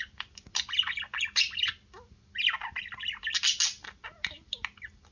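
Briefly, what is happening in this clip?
A pair of budgerigars chattering and squawking at each other in long bursts of fast warbling chirps, with short pauses between bursts. The uploader frames it as an argument.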